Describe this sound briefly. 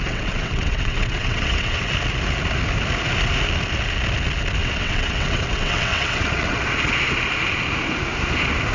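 Bass boat under way at speed: a Mercury OptiMax 150 two-stroke outboard running steadily, mixed with wind buffeting the microphone and water rushing past the hull.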